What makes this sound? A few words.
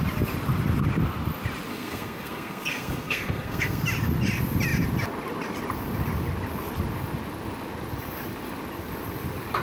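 wind noise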